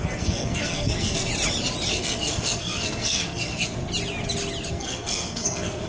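Many small birds chirping and tweeting in a dense, overlapping chorus of quick high calls, over a steady low background hum.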